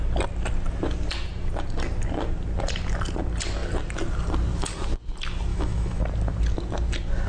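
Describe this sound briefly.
Close-miked mouth sounds of a person biting and chewing cooked baby octopus: a dense, continuous run of short clicks and smacks. A steady low hum runs underneath.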